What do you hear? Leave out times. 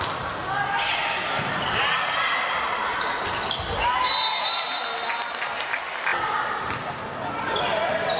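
A volleyball being struck during serves and rallies, with sharp ball-hit impacts scattered throughout. Players and spectators shout and call over the top.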